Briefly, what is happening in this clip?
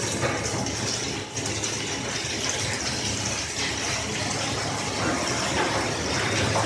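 Heavy-duty pipe shredder running and grinding black plastic pipes fed into its hopper.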